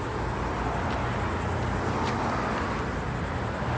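Steady low rumble of outdoor background noise, with a couple of faint clicks.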